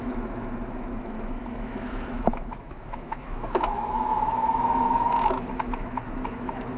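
Bicycle ride, likely on an e-bike: a steady electric-motor hum with light rattling and clicks as the bike rolls over brick paving, and a brief steady whine for about a second and a half midway.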